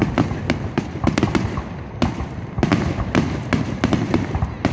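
Fireworks going off: a rapid, irregular string of sharp crackling pops, with a few louder bangs around the middle.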